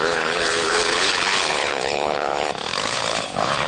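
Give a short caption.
Coolster pit bike's small single-cylinder engine revving up and down repeatedly as it is ridden around a dirt track, over a steady rushing noise.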